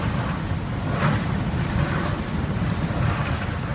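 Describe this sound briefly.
Strong wind buffeting the microphone over the rushing wash of water along the hull of a Catalina 34 sailboat heeled over and sailing hard.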